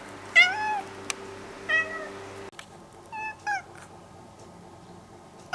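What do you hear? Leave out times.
Domestic cat meowing.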